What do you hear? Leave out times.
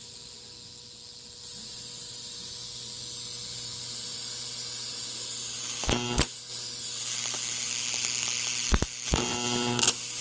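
Homemade flyback-transformer high-voltage ion thruster running.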